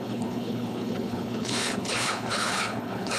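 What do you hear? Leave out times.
Cordless drill-driver running sheet-metal screws in lightly.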